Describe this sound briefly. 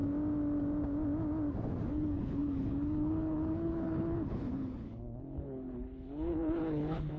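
Honda Ridgeline trophy truck's twin-turbo V6 running hard at high, steady revs, its pitch wavering up and down.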